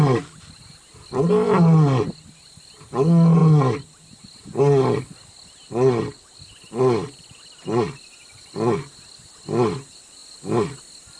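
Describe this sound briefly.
A lion's roaring bout.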